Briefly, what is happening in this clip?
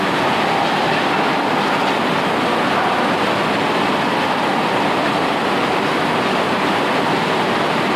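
Steady, loud rushing roar of a blast furnace tap hole blowing out hot metal and gas during casting.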